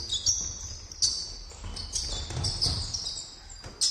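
Basketball shoes squeaking sharply on the hall's wooden floor, with a ball bouncing on the dribble.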